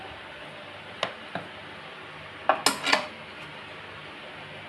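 A metal spoon knocking against a plastic food container while pressing down fried vermicelli: two single light knocks, then a quick run of about four sharper knocks around three seconds in.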